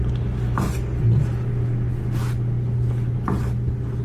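Kitchen knife slicing a tomato on a wooden cutting board: three light knocks of the blade on the board and brief soft rubbing of the fruit and hand on the wood, over a steady low hum.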